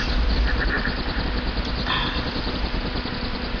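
Steady low hum with a faint hiss of background noise during a pause in talk, with one faint short sound about two seconds in; a voice starts speaking just at the end.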